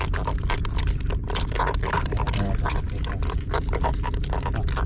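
Water splashing and sloshing in many short splashes as catch is handled in buckets aboard a fishing boat, over a steady low drone.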